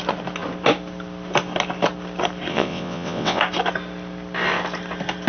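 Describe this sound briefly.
Irregular clicks and knocks as a clear plastic storage box full of ribbon spools is handled and tilted while someone searches through it. A steady low hum runs underneath.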